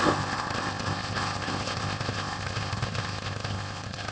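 A caster wheel rigged as a prize wheel spinning freely on its bearing with a steady whir, growing slowly quieter as it spins down.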